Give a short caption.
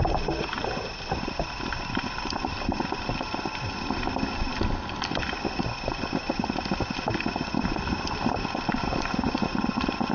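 Underwater reef ambience through a camera housing: a dense, continuous crackle of clicks typical of snapping shrimp, over a faint steady hum.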